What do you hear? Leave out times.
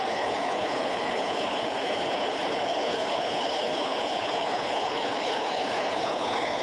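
Hand-held gas torch burning with a steady rushing flame, played on a copper boiler to heat the filler bushing for silver soldering. Its tone shifts slightly a couple of times as the flame moves over the work.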